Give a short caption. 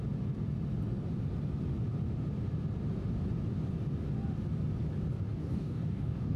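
Steady, low cabin noise of a Boeing 747-8 in its climb after takeoff, heard from a passenger seat: the four GEnx-2B turbofans and the air rushing past the fuselage.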